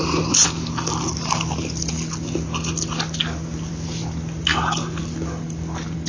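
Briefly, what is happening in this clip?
Person eating noodle soup: quiet eating and chewing sounds with a scattering of short clicks.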